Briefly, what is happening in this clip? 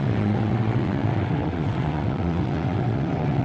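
A pack of dirt-track race cars' V8 engines running hard around the oval, a loud, steady din that swells a little as cars pass close by.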